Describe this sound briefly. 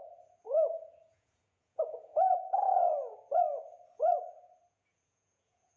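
Spotted dove cooing: four phrases of about five quick coos each, every note rising and falling in pitch, with short pauses between the phrases.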